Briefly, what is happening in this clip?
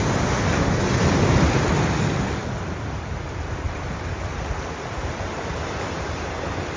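Ocean surf washing on the shore, swelling and easing, with wind buffeting the microphone.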